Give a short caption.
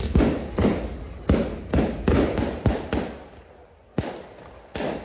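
Aerial fireworks going off in a rapid series of about a dozen sharp bangs, each trailing off.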